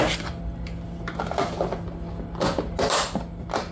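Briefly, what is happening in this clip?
Clear plastic food-storage tubs being closed: lids pressed on and their clip tabs snapped shut, with the tubs knocked against a wooden chopping board. This makes an uneven string of about ten sharp plastic clicks and knocks.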